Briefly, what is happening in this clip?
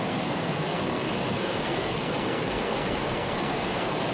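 Lockheed Martin F-35B's Pratt & Whitney F135 engine and lift fan running at high power in a vertical-landing hover: a loud, steady rush of jet noise.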